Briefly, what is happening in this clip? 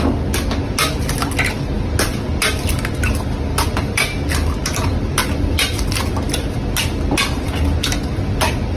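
Eggs being cracked one after another against the rim of a large metal tin can.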